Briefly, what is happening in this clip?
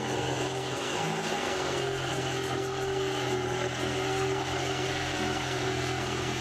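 Electric power tool motor running steadily under load.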